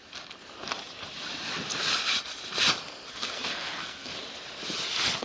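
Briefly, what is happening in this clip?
Wad of newspaper rubbing and rustling against the wet floor of an inflatable rubber boat as it is wiped dry, in several uneven strokes with a few sharp clicks between them.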